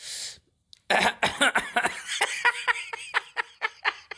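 A man laughing hard: a quick breath in, then a long run of rapid laughs that grow fainter toward the end.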